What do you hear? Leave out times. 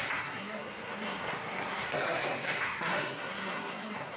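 Sandorè food-forming machine running.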